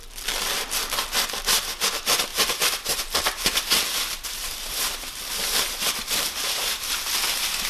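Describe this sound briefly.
Aluminium foil being torn and crinkled open by hand.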